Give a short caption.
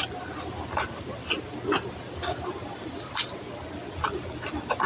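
Close-miked wet mouth sounds of a person eating rice and fish curry by hand.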